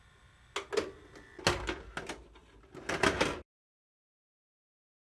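A run of irregular sharp knocks and clunks, several in quick pairs, loudest about one and a half seconds in, that cuts off abruptly into silence.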